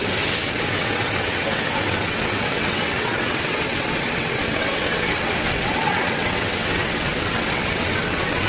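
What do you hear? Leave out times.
Steady rush of running water from an indoor water park's splash-pool water features.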